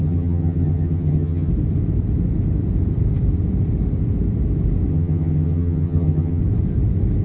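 Airbus A320 cabin noise in flight: a steady low rumble of engines and airflow with a faint, constant hum above it.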